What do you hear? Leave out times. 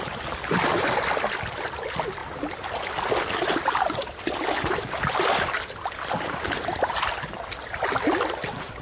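Shallow river current running and sloshing, with irregular surges of splashing as a hooked king salmon thrashes at the surface close in.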